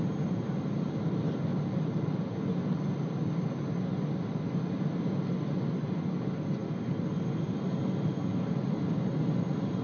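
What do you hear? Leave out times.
Steady cabin noise of a Boeing 777 jet airliner on final approach, from its jet engines and the airflow, heard inside the passenger cabin, with a faint steady high whine.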